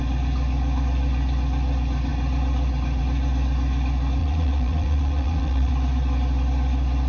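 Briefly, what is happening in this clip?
Chevrolet 350 small-block V8 in a squarebody K10 pickup idling steadily.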